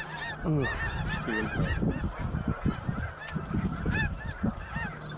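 A chorus of snow geese calling, many short high yelps overlapping without a break.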